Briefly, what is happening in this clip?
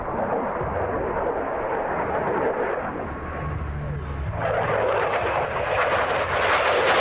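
F-16 fighter jet engine noise as the aircraft manoeuvres overhead, swelling and fading.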